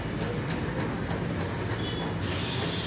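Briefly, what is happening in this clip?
Loaded BOXNHL open coal wagons of a freight train rolling past: a steady rumble of wheels on the rails with rapid clicking.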